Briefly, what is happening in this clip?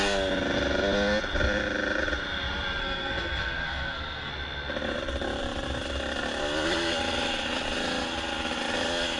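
Dirt bike engine running under load, its pitch rising and falling again and again as the rider accelerates and eases off along the trail.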